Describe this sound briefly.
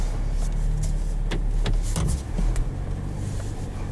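The Silverado's 3.0-litre Duramax inline-six turbo diesel runs at low speed, heard from inside the cab as a steady low hum that shifts a little with load.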